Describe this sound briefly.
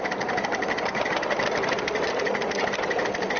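1-inch-scale live steam 0-4-0 switcher locomotive running along the track, heard from just behind it: a fast, even rattling beat with a steady high tone over it.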